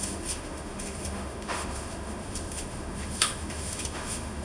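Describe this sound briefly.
Metal spoon stirring a melted oil-and-butter cream base in a stainless steel bowl.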